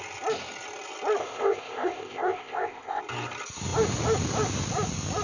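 A dog barking in a quick series, about three barks a second. From about three and a half seconds in, a louder rushing noise runs under the barks for about two seconds.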